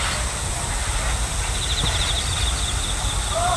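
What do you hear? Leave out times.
Rural outdoor ambience: insects chirring in short, repeated pulsing phrases over a low, steady rumble.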